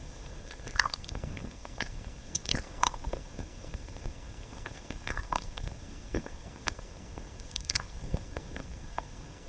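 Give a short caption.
Close-miked mouth sounds of sucking and licking a hard-candy lollipop.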